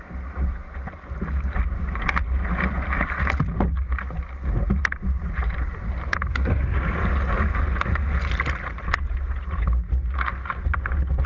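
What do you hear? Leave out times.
Wind gusting on the microphone of a bow-mounted camera on a surfski.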